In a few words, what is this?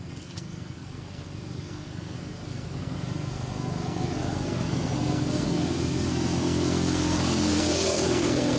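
vehicle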